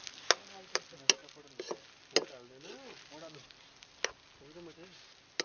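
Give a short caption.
Metal spoon stirring egg fried rice in a steel kadai, clinking and scraping sharply against the pan several times over a soft frying sizzle.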